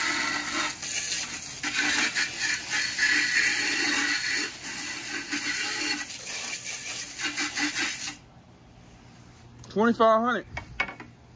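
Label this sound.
water spray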